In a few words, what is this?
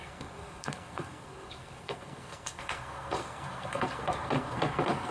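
paint mixer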